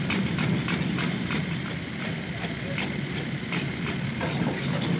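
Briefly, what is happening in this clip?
Chain-guided vehicle ferry hauling itself along its guide chains.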